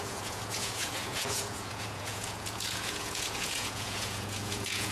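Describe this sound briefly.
Paper sheets and plastic wrapping rustling and crinkling in a cardboard box as parts are unpacked, in short scattered crackles, over a steady low hum.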